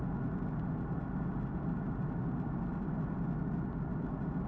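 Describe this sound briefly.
Steady cabin noise of an Airbus A340-600 airliner at cruise altitude: the constant rumble and rush of airflow and its four Rolls-Royce Trent 500 jet engines, heard from a window seat.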